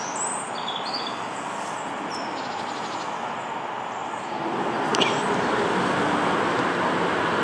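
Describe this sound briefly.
Steady distant town rumble with birds chirping now and then.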